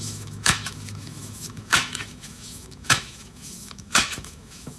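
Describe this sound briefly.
A deck of oracle cards being shuffled by hand. Light rustling comes first.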